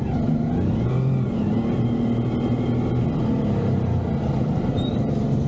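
Kawasaki S2A motorcycle's 350 cc two-stroke triple engine running at low revs while the bike rolls slowly, its note holding steady with small rises and falls in pitch.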